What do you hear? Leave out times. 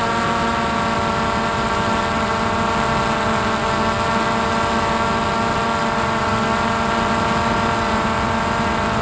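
Quadcopter drone's electric motors and propellers running steadily, a buzzing hum of several steady tones over a whirring noise, picked up by the drone's own microphone.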